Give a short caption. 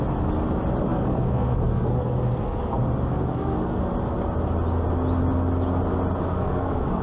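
Car driving along a road, its steady engine and tyre rumble heard from inside the cabin.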